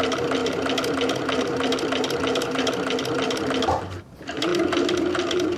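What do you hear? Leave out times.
Bernina electric sewing machine stitching a seam at a steady, fast run of needle strokes.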